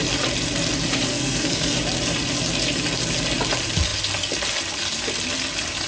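Flour-coated beef tips frying in hot grease in a pot: a steady crackling sizzle as they brown. A single dull thump about three and a half seconds in.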